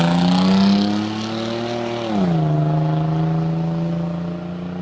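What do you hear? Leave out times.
Toyota Tacoma's 4.0 V6 with a Y-pipe into dual exhausts, no mufflers and factory cats, pulling away and accelerating.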